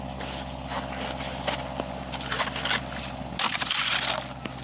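Crunching on packed snow in three short bursts, the last about three and a half seconds in being the loudest, over a steady low hum.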